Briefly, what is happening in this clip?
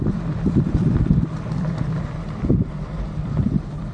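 Wind buffeting the microphone in low, uneven gusts.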